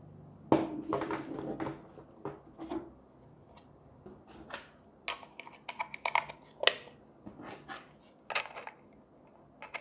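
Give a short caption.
Chrome metal rings and arms of an orbital kinetic desk sculpture clinking and knocking against each other and the tabletop as they are handled and set down. The clatter comes in several separate clusters with quiet pauses between them.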